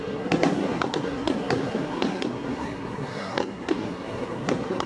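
Aerial firework shells bursting during a finale barrage: about a dozen sharp bangs in quick, uneven succession, with a short lull near the middle, over a steady background hiss.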